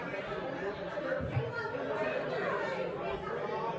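Many people talking at once in a large room, an unbroken babble of overlapping voices.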